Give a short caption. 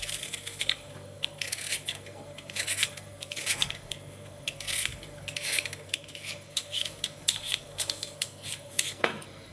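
A knife cutting peeled potatoes on a plastic cutting board.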